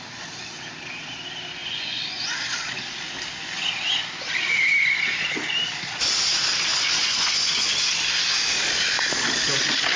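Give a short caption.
Radio-controlled off-road race cars running on a dirt track: high-pitched motor whines rising and falling as the cars accelerate and brake through the corners.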